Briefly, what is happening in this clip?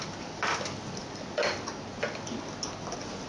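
Irregular plastic clicks and taps as a disposable apheresis tubing kit is snapped into the clamps and slots of a Fresenius Kabi COM.TEC cell separator, about seven in all.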